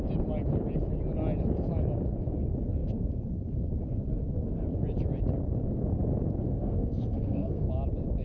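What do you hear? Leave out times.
Loud, steady wind buffeting the camera's microphone, a low rumble that covers everything, with faint voices showing through in places.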